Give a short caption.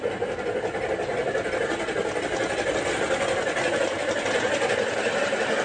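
A ride-on 1/8-scale miniature train running on its track, with a steady mechanical noise from the locomotive and its wheels on the rails.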